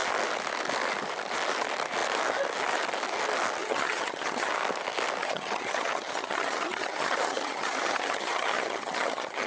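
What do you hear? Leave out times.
Continuous rustling and crackling of pine boughs and brush scraping past the rider and camera on a narrow overgrown trail.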